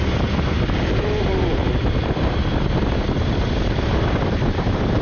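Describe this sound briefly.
Hero Xpulse 200's single-cylinder engine running steadily as the motorcycle is ridden, mixed with wind rushing over the microphone.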